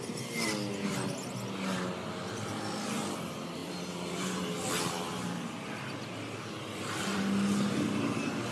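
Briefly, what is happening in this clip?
A motor vehicle's engine running, its pitch rising and falling a few times.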